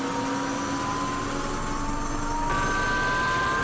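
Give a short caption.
Helicopter spooling up.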